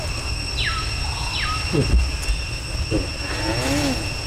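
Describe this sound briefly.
Outdoor wildlife ambience: a steady high insect drone holds throughout.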